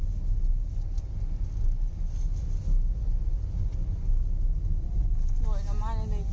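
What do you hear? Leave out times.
Steady low rumble of a car's engine and tyres on the road, heard from inside the cabin while driving.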